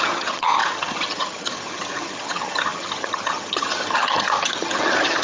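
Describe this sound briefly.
Pit bull puppy eating from a bowl on a tile floor: an irregular run of small clicks and crunches as it chews, with several sharper knocks scattered through.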